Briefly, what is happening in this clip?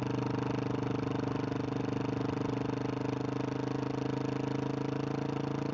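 Single-cylinder engine of a 2021 Husqvarna 701 Supermoto running through its Wings aftermarket exhaust at a steady cruise.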